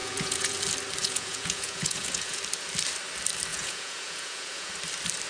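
Hand kneading and squeezing sticky minced shrimp paste in a glass bowl: wet squishing with many small irregular clicks and smacks.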